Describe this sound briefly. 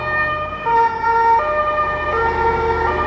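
German two-tone fire-engine sirens (Martinshorn), alternating between a high and a low note, with a low engine rumble underneath.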